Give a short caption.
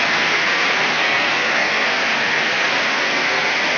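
Rain falling steadily in a sudden storm: an even hiss with no breaks.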